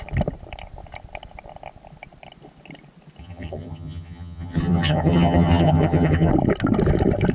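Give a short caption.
Underwater sound of a diver's regulator.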